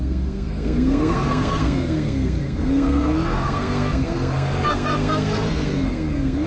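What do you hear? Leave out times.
Heard from inside the cabin, a 1968 Camaro's 700-plus-horsepower engine under way on the road.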